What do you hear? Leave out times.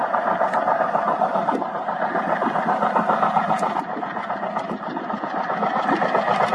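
Twin ALCO diesel locomotives hauling a passenger train, their engines chugging hard under power.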